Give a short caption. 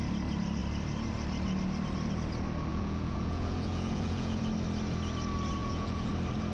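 Go-kart running continuously at racing speed, heard from the driver's seat.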